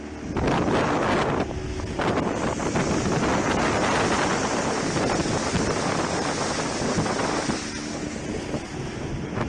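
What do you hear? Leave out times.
Small outboard motor running steadily at speed on an aluminium boat.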